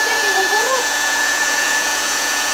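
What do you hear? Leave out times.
Small electric air pump clicked on.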